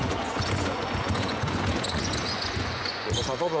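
A basketball being dribbled on a hardwood court, a quick run of repeated bounces, among players' footsteps. A voice comes in near the end.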